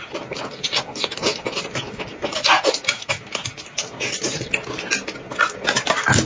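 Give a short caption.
Close, quiet eating sounds: chewing and slurping dumplings, with light clicks of chopsticks against a porcelain plate and the crinkle of a small plastic sauce packet being handled.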